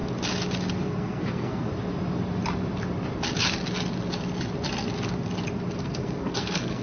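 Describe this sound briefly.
Steady hum of a jet's cabin in flight, with scattered crunches and clicks as hard-shelled candies are chewed and picked out of a plastic cup.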